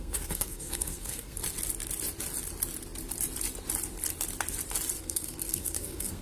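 Clear plastic wrapping crinkling as a small packet in a plastic bag is handled. Scattered light crackles, with one sharper click about a third of half a second in.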